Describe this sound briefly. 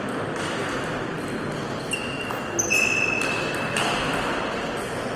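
Table tennis ball clicking off the paddles and the table in rallies, with shoes giving short high squeaks on the hall floor.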